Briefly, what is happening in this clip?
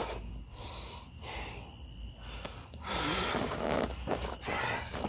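Crickets chirping in a steady, rapidly pulsing high-pitched trill. Irregular scuffs and swishes of a person moving through kicks come and go over it.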